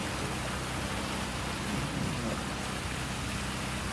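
Steady hiss of a car's tyres on a wet road, heard from inside the moving car.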